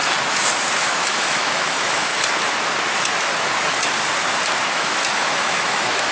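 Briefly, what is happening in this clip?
Field ambience of insects chirping in the grass.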